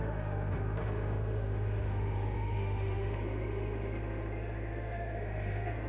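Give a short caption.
Bobcat 751 skid steer's diesel engine running steadily.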